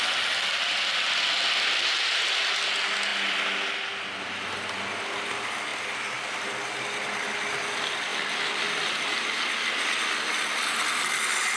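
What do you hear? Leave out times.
HO scale model trains running along the layout track: a continuous rattling clatter of wheels on the rails, with the whir of locomotive motors and gears. It grows louder several times as trains pass close.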